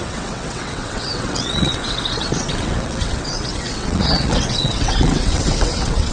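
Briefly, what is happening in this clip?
Small songbirds chirping and calling softly.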